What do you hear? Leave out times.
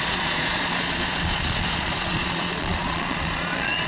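Align T-Rex 600 radio-controlled helicopter with its rotor turning close to the ground: a steady whir from the blades.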